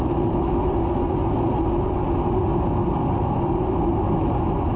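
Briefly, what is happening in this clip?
Steady rush of wind and road noise on a bicycle-mounted camera while cycling along a busy multi-lane road, with car traffic running alongside.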